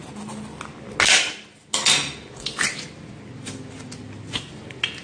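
Purple jelly slime squeezed out of its plastic container by hand: a loud sharp squelch about a second in, another just after two seconds, then several quieter clicks.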